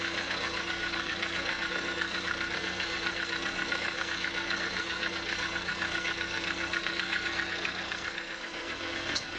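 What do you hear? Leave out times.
Stationary engine that drives a band sawmill through belts and pulleys, running steadily at an even speed. A few sharp knocks stand out over it.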